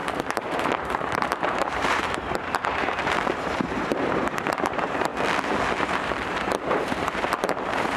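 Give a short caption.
Fireworks and firecrackers going off all around in a constant crackle of bangs.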